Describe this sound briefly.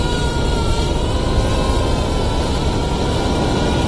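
Steady rush of wind and surf with a faint, slightly wavering whine from a bait-fishing drone flying out over the water.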